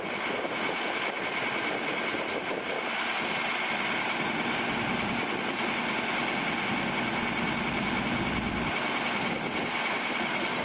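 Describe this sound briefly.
Ford 7.8L inline-six diesel engine of a 1991 Ford F700 truck idling steadily, with a constant high whine over the engine noise.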